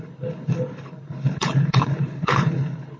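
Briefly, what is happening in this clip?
Typing on a computer keyboard.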